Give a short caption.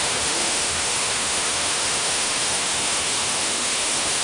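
Rushing water of a shallow waterfall cascade sheeting over sloping rock, a steady hiss heard close up.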